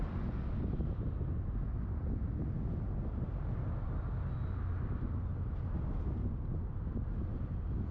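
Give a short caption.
Wind buffeting the microphone of a camera moving along a road, over steady road and traffic noise.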